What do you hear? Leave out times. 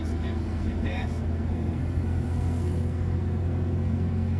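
Truck engine heard from inside the cab while driving.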